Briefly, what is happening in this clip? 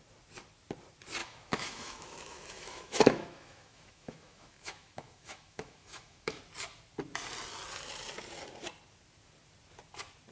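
Metal putty knife scraping epoxy crack filler into and across a crack in a concrete floor: several drawn-out scraping strokes among scattered light taps and clicks.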